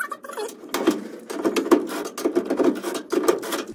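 Hand tool clicking and scraping in quick, uneven runs as the adjusting nuts on the parking brake cables are tightened.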